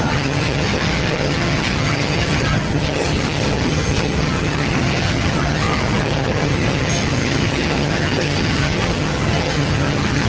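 Passenger train running over the Pamban rail bridge, heard from on board: steady, loud running noise of the carriage on the track.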